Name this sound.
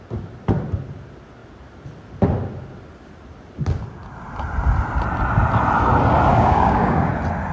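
exercise ball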